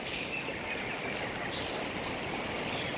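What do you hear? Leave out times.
Low, steady outdoor ambience: an even background hiss with faint, short bird chirps now and then.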